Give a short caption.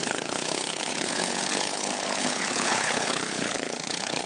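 Racing lawnmower engines running hard, their pitch rising and falling again and again as the mowers accelerate and back off around the dirt track.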